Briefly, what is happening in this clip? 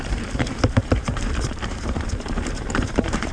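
Mountain bike ridden fast down a muddy forest trail: a steady rumble of tyres and wind on the mic, with the bike clattering and knocking over roots and bumps.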